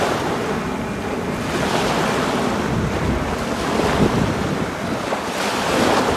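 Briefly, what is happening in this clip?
Small waves washing in over a shallow sandy shore.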